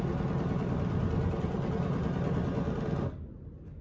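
Domestic sewing machine running steadily at about half speed with the pedal fully down, stitching ruler-guided free-motion quilting, then stopping about three seconds in.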